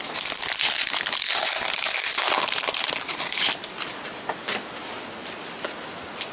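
Foil wrapper of a Panini Totally Certified football card pack crinkling as it is torn open by hand, a dense crackle that stops about three seconds in, followed by a few faint clicks of the cards being handled.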